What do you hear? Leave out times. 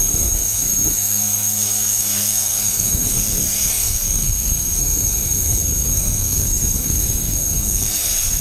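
E-flite Blade mCP X micro RC helicopter in flight, heard from a camera mounted on it: its brushless main motor and tail motors give a steady high whine over heavy rumbling buffeting from the rotor wash on the microphone.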